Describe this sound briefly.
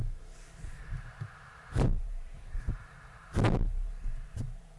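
ASMR hand movements right at a Blue Yeti microphone: hands passing close to the grille push low rumbling gusts of air into it, with irregular sharp swishes.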